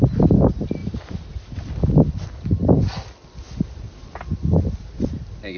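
Footsteps and rustling on dry grass as a person walks up and sits down on a metal stool: a handful of irregular dull thuds. A man's voice starts just before the end.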